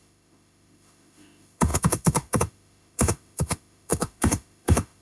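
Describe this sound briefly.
Chromebook keyboard being typed on as a password is entered: quick runs of key clicks.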